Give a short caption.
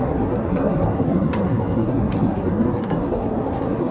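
Logs burning in a fireplace: a steady, dense rushing noise of the flames with many scattered sharp crackles and pops from the wood.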